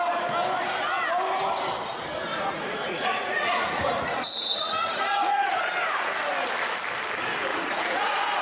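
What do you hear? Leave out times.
A basketball being dribbled on a hardwood gym floor amid the overlapping chatter and shouts of players and spectators, echoing in a large gym.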